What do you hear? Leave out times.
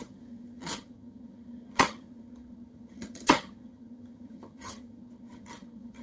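Chef's knife slicing a carrot on a cutting board.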